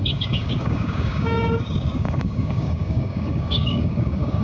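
Riding a two-wheeler in street traffic: a steady low rumble of engine and wind. A vehicle horn sounds briefly about one and a half seconds in, and there are short high chirps near the start and again near the end.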